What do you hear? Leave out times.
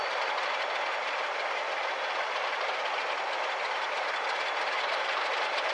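Class 37-hauled passenger train, driving brake trailer leading, approaching along the line: a steady rolling rumble of wheels on rails.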